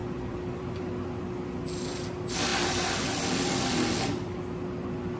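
Cordless driver running plastite screws into a plastic lawn tractor fuel tank: a short burst about one and a half seconds in, then a longer run of a second and a half or so.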